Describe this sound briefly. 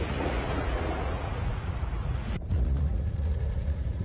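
Ocean surf.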